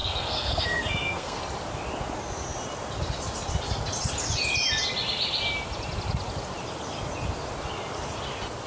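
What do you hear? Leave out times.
Songbirds calling and singing in spring woodland: many short high chirps and trills, with irregular low rumbles underneath.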